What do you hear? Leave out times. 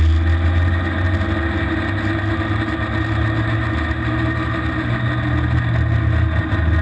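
Small off-road vehicle's engine running under way at road speed, loud and close.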